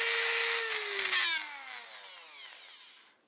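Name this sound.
rotary tool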